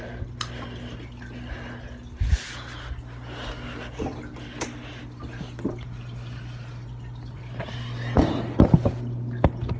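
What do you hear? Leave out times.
Aquarium water dripping and trickling over a steady low hum, with scattered clicks and a couple of knocks.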